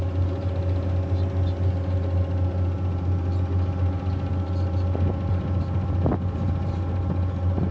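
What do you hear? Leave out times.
River cruise boat's engine running steadily under way: a loud, constant low hum with several steady higher tones over it.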